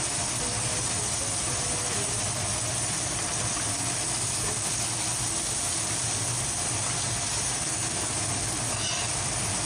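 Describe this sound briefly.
Filet mignon frying in hot fat in a stainless steel pan, a steady sizzle, while a metal spoon bastes it and clinks against the pan now and then.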